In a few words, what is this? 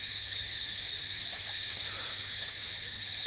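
wading water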